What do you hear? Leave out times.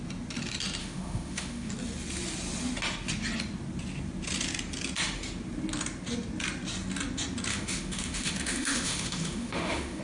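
Small blue-handled scissors snipping through a paper strip.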